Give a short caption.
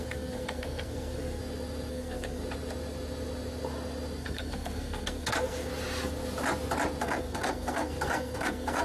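Keystrokes on a PC keyboard typing DOS commands: scattered single clicks.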